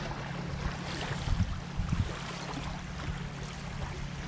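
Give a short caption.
Small wind-driven waves lapping and washing on a sandy lagoon shore, with wind on the microphone.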